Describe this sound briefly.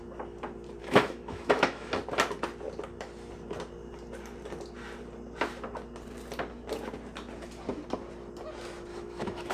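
A cardboard box holding a toy metal cookware set being handled: scattered knocks and taps.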